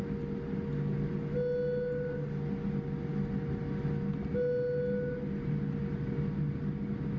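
Cabin sound of a Boeing 787-8 airliner taxiing: a steady low drone, with a short tone sounding about every three seconds and lasting under a second each time.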